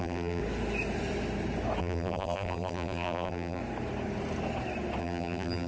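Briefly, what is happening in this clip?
Forklift running with a steady low hum.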